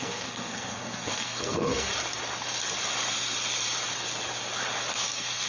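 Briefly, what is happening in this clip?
Steak and a skillet of mushrooms and bacon grease sizzling steadily over a charcoal grill, a continuous frying hiss.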